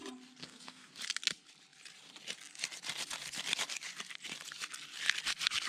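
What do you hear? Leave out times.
Dry birch bark being torn and crumpled by hand as tinder and pushed into a folding metal twig stove.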